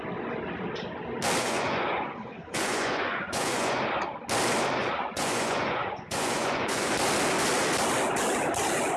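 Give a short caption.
Semi-automatic pistol fired at an indoor range, about fifteen shots, each ringing off the range walls.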